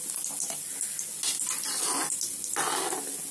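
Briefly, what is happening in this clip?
Metal ladle stirring thick kadhi in a metal pot, with several scrapes and knocks against the pot's sides and bottom. A steady sizzle of pakoras frying in oil runs underneath.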